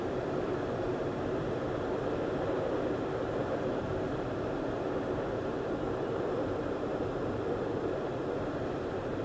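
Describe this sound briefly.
Loud, steady rush of air past the canopy of an ASK-21 two-seat glider on final approach, with no engine sound.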